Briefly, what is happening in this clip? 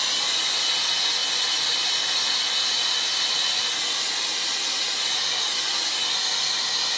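Hose-fed gas hand torch burning steadily, a loud, even hiss with a high-pitched edge, its flame held on magnesium scrap to set it alight.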